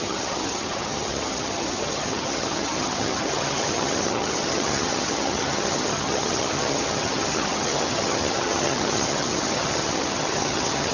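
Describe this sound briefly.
Air spray gun hissing steadily as it sprays paint onto a plastic grille, over the constant rush and low hum of a paint booth's air flow.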